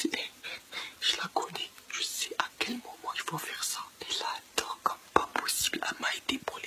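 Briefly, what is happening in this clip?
A young man whispering and laughing under his breath close to the microphone, in short breathy bursts.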